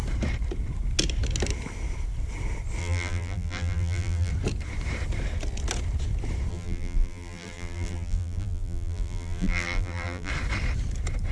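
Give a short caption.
Wind buffeting the camera microphone: a loud, steady low rumble, with scattered light clicks and knocks from handling gear on the kayak.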